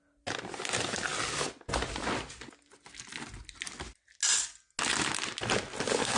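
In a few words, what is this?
pouring water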